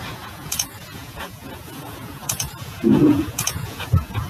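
Computer mouse clicking three times, each click a quick press and release, with a soft low thump near the end.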